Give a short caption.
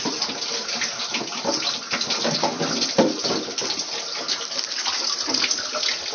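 Tap water running steadily into a bathtub, with irregular splashing and scrabbling as a young dog paws at the water and the tub floor.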